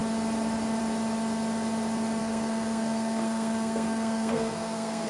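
An Eaton Leonard VB40 CNC tube bender running at idle: a steady machine hum with a hiss over it. There is a brief knock about four seconds in, and the low hum stops shortly after.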